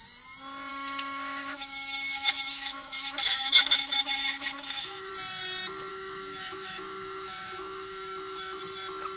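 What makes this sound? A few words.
wood lathe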